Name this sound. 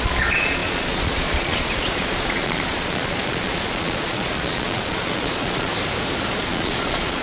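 bird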